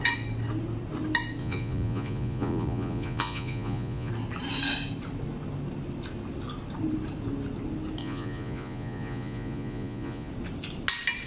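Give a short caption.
A metal serving spoon clinking and scraping against a glass bowl and ceramic plates as curry is ladled out, in scattered separate clinks.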